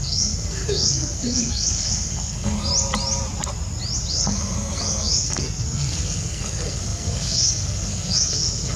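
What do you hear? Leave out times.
Forest ambience: a steady high insect drone.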